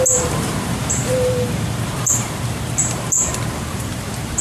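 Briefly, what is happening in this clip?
Wild birds calling in a garden.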